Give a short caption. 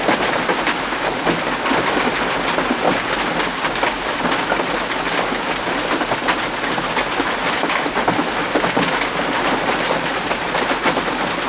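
Steady rain falling on a car's windshield: a dense, even patter dotted with many single drop ticks.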